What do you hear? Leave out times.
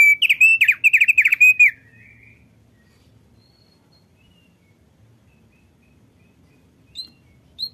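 Male thick-billed heleia (opior paruh tebal) singing.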